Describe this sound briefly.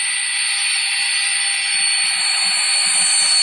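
Steam locomotive standing in steam, hissing steadily with an even high whine over the hiss.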